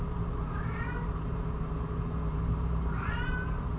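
A house cat meowing twice, faintly: a short call about a second in and a longer one near the end, each rising in pitch. A steady low hum runs underneath.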